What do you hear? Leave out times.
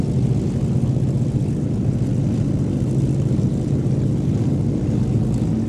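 Supermarine Spitfire V12 piston engines running at low taxiing power, a steady low drone that holds an even pitch.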